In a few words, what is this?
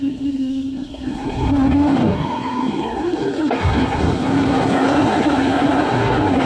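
backhoe loader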